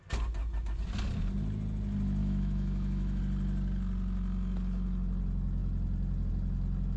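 Car engine cranked and started from inside the cabin, catching about half a second in and settling into a steady idle. The owner says its valves are ticking and that it needs a valve adjustment.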